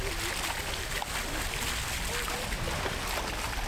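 A catamaran's hull moving through open sea: a steady rush and splash of water along the bow.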